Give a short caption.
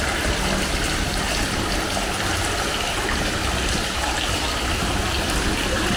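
Steady city street ambience: an even wash of noise with a low hum that comes and goes.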